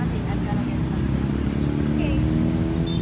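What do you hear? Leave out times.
A motor vehicle's engine running close by.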